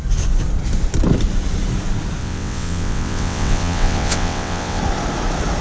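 Car running at low speed, heard as a steady low rumble, with a couple of short clicks in the first second or so.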